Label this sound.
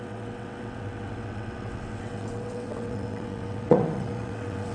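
room noise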